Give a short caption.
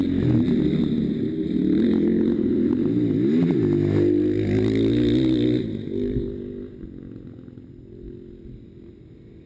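Off-road motorcycle engine revving up and down as the bike is ridden.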